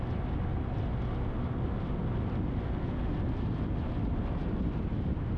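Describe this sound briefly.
Steady wind rush on the microphone of a moving motorbike, with its engine running underneath as it rides along a road.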